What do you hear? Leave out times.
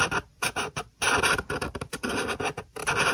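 Black Sharpie permanent marker scribbling on paper: quick, scratchy strokes in short bursts with brief pauses, as an area is filled in with ink.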